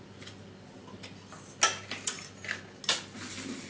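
A few light clinks and taps of steel kitchen bowls and utensils being handled on a counter, the sharpest a little under two seconds in and another just after three seconds.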